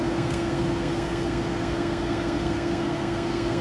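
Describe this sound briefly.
Steady hum inside a parked car's cabin, with one constant droning tone: the car idling with its air-conditioning fan running.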